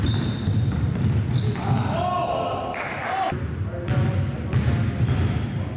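Live sound of a basketball game in an echoing gym: the ball bouncing on the hardwood floor, sneakers squeaking in short high chirps, and players' voices calling out across the hall.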